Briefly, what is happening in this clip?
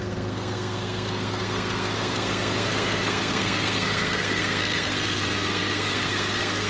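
VST Shakti MT 270 Viraat tractor's diesel engine running steadily while driving a multi-crop thresher threshing wheat, an even noise laid over the engine's hum.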